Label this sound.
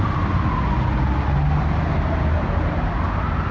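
fire truck siren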